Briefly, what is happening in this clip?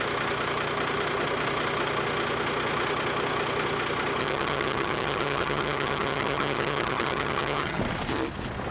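A stopped truck's engine idling steadily.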